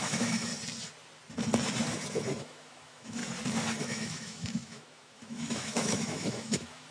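Small brush bristles stroked against a microphone, a soft swishing about a second long, repeated four times with short pauses between strokes.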